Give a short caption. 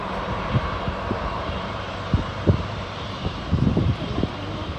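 Leonardo AW139 helicopter running, a steady rushing engine and rotor noise, with irregular low thumps.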